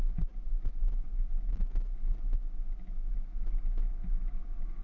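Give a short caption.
Bicycle riding over a gravel trail, heard through a camera microphone on the moving bike.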